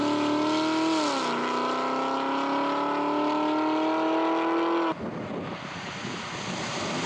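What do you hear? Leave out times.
A 2016–20 Chevrolet Camaro SS V8 in Tour exhaust mode, heard from outside as it accelerates hard away through the gears. The engine note climbs and drops back at each upshift. Four runs are cut back to back, comparing the stock manifolds and exhaust, a stainless axle-back, and full stainless headers with exhaust.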